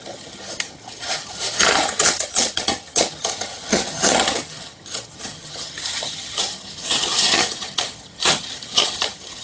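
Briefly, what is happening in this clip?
Crinkling and rustling of stiff fibreglass mat being handled and pressed onto a plywood canoe hull, in irregular bursts with quieter gaps between them.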